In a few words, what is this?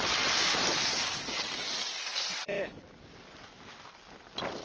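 wind noise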